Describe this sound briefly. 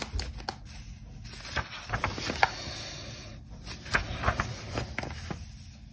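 Paper pages of a colouring book being turned one after another.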